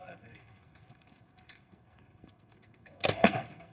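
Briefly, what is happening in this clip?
Rattan swords hitting shields and armour in SCA heavy-weapons sparring: sharp cracks and clacks in short flurries of a few blows each.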